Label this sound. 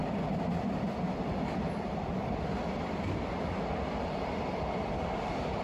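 freight train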